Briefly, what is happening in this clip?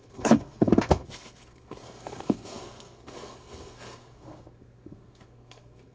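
Hands unwrapping and opening a shrink-wrapped trading-card hobby box and pulling out a plastic-wrapped pack: scattered taps, scrapes and crinkles.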